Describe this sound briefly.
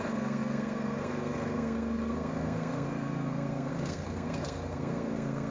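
A brand-new Honda GX-clone single-cylinder four-stroke engine running on its first start, its speed stepping up and down several times.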